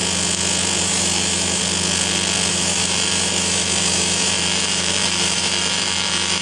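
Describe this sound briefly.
Steady low hum.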